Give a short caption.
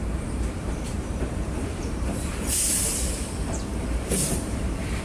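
Freight train rolling past with a steady low rumble from its wagons and wheels.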